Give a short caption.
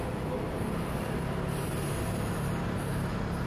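Steady low hum and rumble of a stationary passenger train, heard from inside the carriage.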